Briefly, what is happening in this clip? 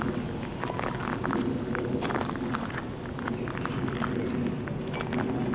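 Footsteps crunching on a gravel trail at an uneven walking pace. Behind them, insects keep up a steady high drone.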